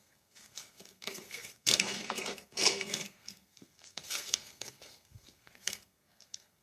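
Handling noise: irregular rustling and scraping with a few light clicks, loudest about two and three seconds in, as the phone and the plastic toys are moved about.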